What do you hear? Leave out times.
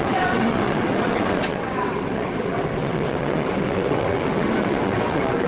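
A steady din of several people talking over one another, with no single voice clear, and a few faint clicks.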